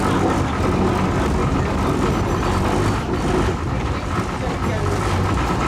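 Tram running along its rails, heard from inside the car: a loud, steady rumble of wheels and running gear, with a faint steady whine above it.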